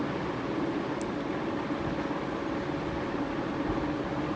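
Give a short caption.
Sliced onions sizzling in hot oil after being tipped into the pan with garlic and green chillies and stirred with a spoon.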